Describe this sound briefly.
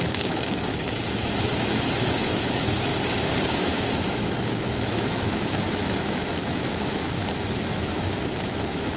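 Heavy rain falling on a car's roof and windshield, heard from inside the cabin, over the car's engine and tyres on a wet road; a steady, even hiss.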